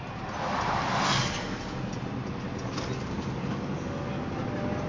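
Mercedes-Benz Sprinter minibus driving, heard from inside the cabin: a steady engine and road drone, with a rushing whoosh that swells and fades about a second in as an oncoming bus passes close by.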